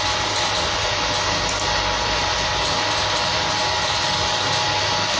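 Steady machine hum with several thin, steady whining tones over it, a 3D printer's motors and fans running. A few faint clicks come about one and a half seconds in.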